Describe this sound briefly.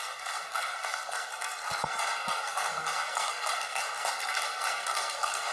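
Audience applauding steadily after a speech.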